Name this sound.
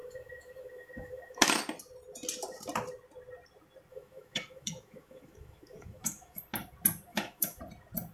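metal parts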